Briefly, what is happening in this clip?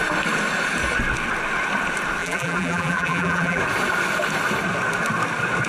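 Underwater sound picked up by a diver's camera in its housing: a steady hum and hiss, with a few dull knocks now and then.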